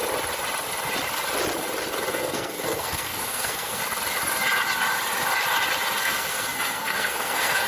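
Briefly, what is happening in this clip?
Airbus H130 (Eurocopter EC130) helicopter hovering low.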